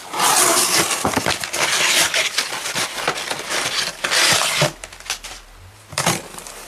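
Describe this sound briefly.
A cardboard shipping box being torn open.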